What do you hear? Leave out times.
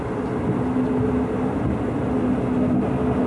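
Distant fireworks display: a continuous low rumble of echoing aerial shell bursts, with a few sharper bangs standing out.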